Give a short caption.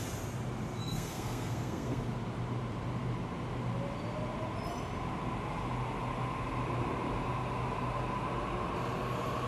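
Double-deck Sydney Trains electric train pulling out of the platform and gathering speed.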